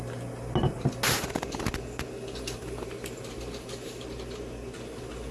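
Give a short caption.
A mug of iced coffee set down on a desk.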